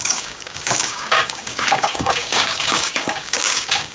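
A hand mixing ground oats, mashed banana, egg and sugar in a stainless steel bowl: irregular squishing and scraping strokes, several a second, as the wet mixture is worked against the bowl.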